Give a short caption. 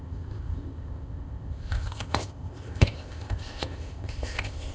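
Postcards and cardboard packaging being handled: scattered light taps, clicks and paper rustles, a few sharper taps among them, over a faint steady hum.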